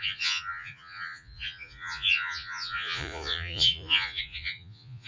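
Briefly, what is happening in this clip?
A flock of budgerigars chirping and chattering without a break, many short warbles and squawks overlapping. Now and then there is a low thump.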